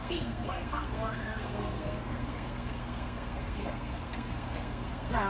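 Women talking quietly, with a louder stretch of speech near the end, over a steady low hum.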